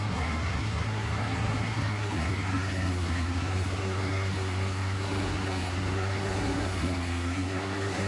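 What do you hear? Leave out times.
Heavy diesel earthmoving machinery running under load, its engine revs rising and falling.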